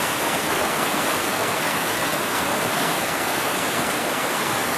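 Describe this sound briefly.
Steady rush of a stream's current flowing over its bed.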